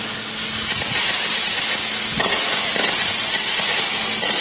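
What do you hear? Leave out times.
Arc gouging of a steel plate joint: a loud, continuous crackling hiss of the arc and air jet blowing out molten metal.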